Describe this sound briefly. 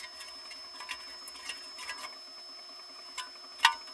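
Trabant 601 steel fuel tank being shaken and turned by hand to coat its inside with liquid tank sealer. Irregular clicks and knocks sound as the tank is handled.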